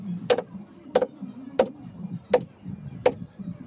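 Pneumatic staple gun fed by an air compressor, firing six sharp shots at an even pace of about one every 0.7 s.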